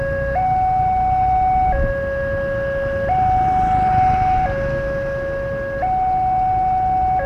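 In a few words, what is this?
level crossing alarm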